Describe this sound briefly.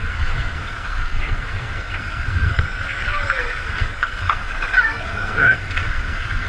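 Fast, high river water rushing past a whitewater raft: a steady low rumble and hiss. Faint calls from people rise and fall a few times.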